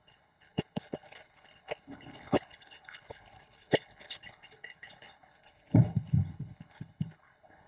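A fork beating egg yolk in a small dish: a fast, faint run of clicks as the tines tap the dish. About six seconds in comes a louder knock, followed by a few softer thuds.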